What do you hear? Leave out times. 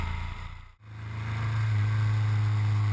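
Motorcycle engine running at a steady speed on the move, a low even drone with little change in pitch.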